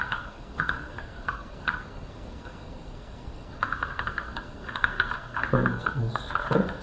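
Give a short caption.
Typing on a computer keyboard: irregular runs of quick keystrokes broken by short pauses.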